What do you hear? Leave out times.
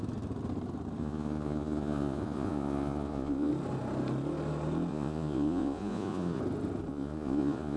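Honda TRX350 FourTrax ATV engine running under load.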